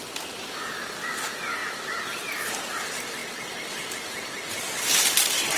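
Rope being hauled tight around a tree trunk: a brief scraping rustle about four and a half seconds in, ending in a sharp click. Earlier, a faint bird calls in the background.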